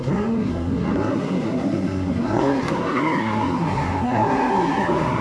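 Car engine revving up and down several times, as at a race, with a long tyre screech starting about two and a half seconds in.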